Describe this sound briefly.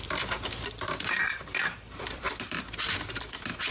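Hands handling and fitting 3D-printed plastic frame beams.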